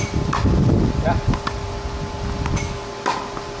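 Tennis ball impacts on a hard court: sharp pocks of a racket striking the ball on groundstrokes and the ball bouncing, about half a second in and, loudest, a little past three seconds in.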